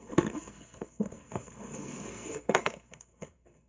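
Thick cardboard box set being handled and slid out of its sleeve: a scraping rustle broken by several sharp knocks, the loudest two close together near three seconds in.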